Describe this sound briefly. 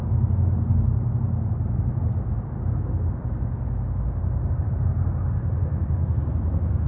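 Electric trolling motor of an Old Town AutoPilot 136 kayak running with a steady low hum.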